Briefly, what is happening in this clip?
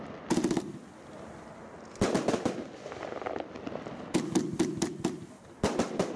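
Fireworks battery (cake) firing volley after volley.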